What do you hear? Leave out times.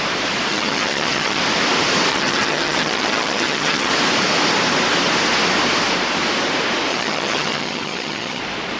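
Water pouring steadily over a weir.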